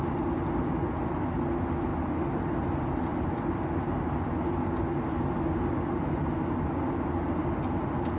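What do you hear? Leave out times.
Steady cabin noise of a Boeing 737-800 in flight: the drone of its CFM56 engines and the rush of air along the fuselage, heard from a seat near the front, with a few faint ticks.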